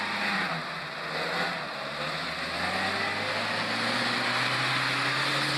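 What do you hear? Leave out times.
UAZ-469 off-roader's engine revving hard under load as it drives through deep mud.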